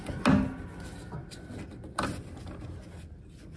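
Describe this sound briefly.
Small clicks and knocks of parts being handled inside a combi boiler as a new water pressure sensor is greased and pushed into place.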